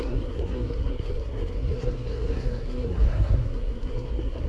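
Wind buffeting the microphone of a moving bicycle, a continuous low rumble with a steady hum underneath.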